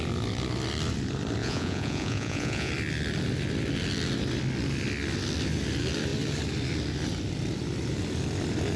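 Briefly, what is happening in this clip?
Several small pit bike engines running and revving together on a dirt track, their pitch rising and falling as riders pass.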